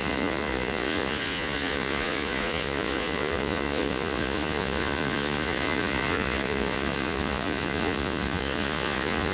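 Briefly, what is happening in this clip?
Union Pacific intermodal freight cars rolling past with a steady, loud rumble and rattle of wheels on the rails.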